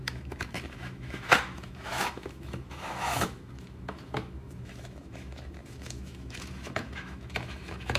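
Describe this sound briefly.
Unboxing handling sounds: a cardboard box being opened, with packaging rustling and crinkling in short bursts and scattered sharp taps and clicks as a tablet case is lifted out and handled. A faint steady low hum runs underneath.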